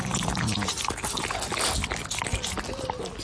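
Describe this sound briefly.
French bulldogs licking at a frozen treat on a stick: wet tongue laps and lip smacks coming at irregular intervals.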